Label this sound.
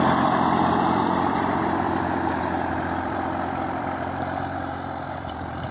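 tractor engine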